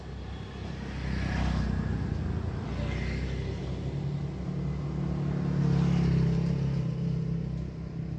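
Motor vehicles passing on the street, their engines swelling and fading: one pass about one and a half seconds in and a louder one around five and a half to six and a half seconds in.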